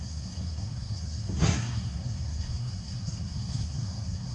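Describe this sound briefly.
Outdoor forest ambience: a steady high hum with faint repeated chirps over a low rumble.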